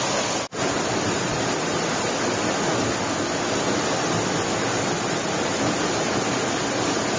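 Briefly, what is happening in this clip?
Waterfall pouring.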